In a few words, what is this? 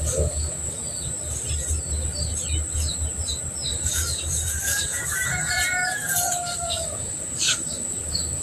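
rooster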